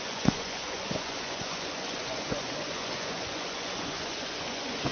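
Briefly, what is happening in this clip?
Steady rush of a mountain stream, with a few scattered sharp clicks.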